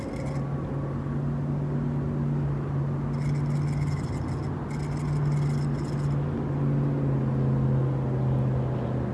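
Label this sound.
motor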